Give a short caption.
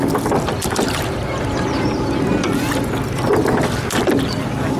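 Rowing boat under way on calm water: oars dipping and pulling.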